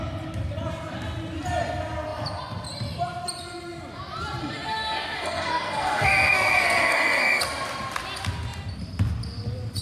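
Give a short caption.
Basketballs bouncing on a wooden sports-hall floor amid players' shouts and chatter, echoing in the large hall.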